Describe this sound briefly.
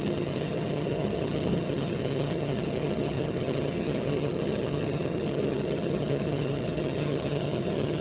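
Air-conditioning condensing unit running: the compressor and fan give a steady mechanical hum with a steady whine, and the compressor is drawing about 12 amps.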